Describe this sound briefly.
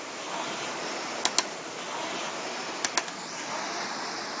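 Concept2 rowing machine being rowed.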